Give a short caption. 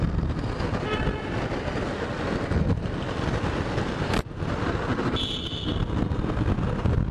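Yamaha FZ V3.0 motorcycle under way in town traffic: its 149 cc single-cylinder engine running under a steady rush of road and wind noise.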